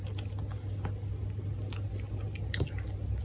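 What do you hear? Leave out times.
Shih Tzu eating soft food from a hand: faint, irregular wet clicks and smacks of chewing.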